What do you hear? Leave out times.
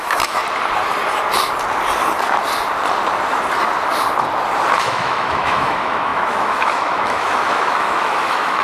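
Hockey skates gliding and scraping on the ice during play, with sharp clacks of sticks and puck now and then.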